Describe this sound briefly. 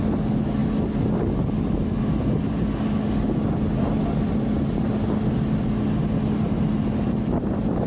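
Heavy diesel machinery running with a steady low hum.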